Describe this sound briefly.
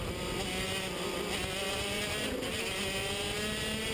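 125cc two-stroke KZ shifter kart engine at racing speed, close to the microphone, its pitch rising and falling again and again as it revs out and drops back through the corners.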